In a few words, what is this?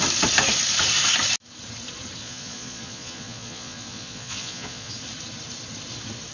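frying pan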